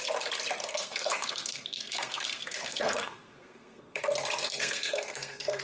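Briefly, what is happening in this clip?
Thick, lumpy lime gelatin and cottage cheese mixture pouring from a glass bowl into a metal bundt pan, a wet, gloopy glugging and plopping.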